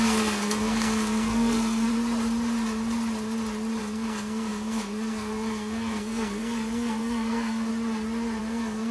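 High-speed countertop blender motor running steadily while blending a red fruit smoothie, with a tamper pushed down through the lid. The pitch wavers slightly as the tamper is worked, and near the end the motor is switched off and winds down with a falling pitch.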